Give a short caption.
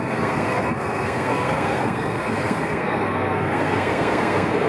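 JR Shikoku 2700 series diesel multiple unit pulling into the platform and running past close by: a steady rumble of wheels on rail and diesel engines, growing a little louder as the cars go by.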